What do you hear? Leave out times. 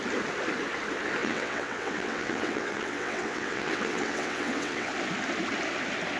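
Steady sound of a small stream's water flowing.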